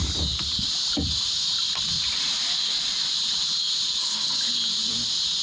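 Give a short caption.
Steady chorus of crickets and other insects, a continuous high-pitched trill, broken by a few faint isolated clicks.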